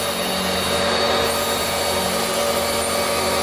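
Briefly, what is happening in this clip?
Large CNC vertical lathe turning a big steel ring: a steady machining noise of the cutting tool on the rotating workpiece, with a faint constant whine over the shop hum.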